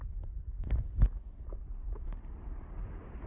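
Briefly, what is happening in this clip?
Footsteps and shoe scuffs on rough rock.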